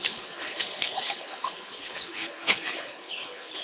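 Birds chirping with short falling whistled calls, a few seconds apart, mixed with a few small clicks.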